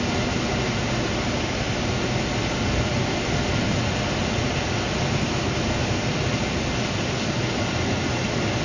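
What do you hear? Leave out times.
Steady cabin noise of a Setra coach driving slowly: engine and road noise heard from inside the bus.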